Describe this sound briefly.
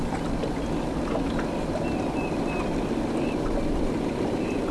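Bow-mounted electric trolling motor humming steadily.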